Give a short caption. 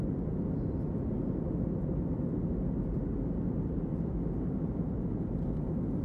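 Steady engine and airflow noise inside the cabin of an Airbus A321neo with CFM LEAP-1A engines: a low, even rumble with a faint hum, holding level throughout.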